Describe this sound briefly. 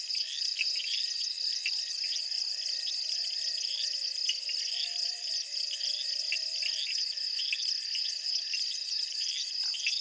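Night chorus of insects: a steady high trilling with many short chirps over it, going on without a break.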